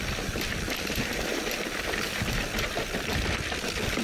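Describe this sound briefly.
Mountain bike rolling down rocky dirt singletrack: tyres running over dirt and loose stones in a steady rushing noise.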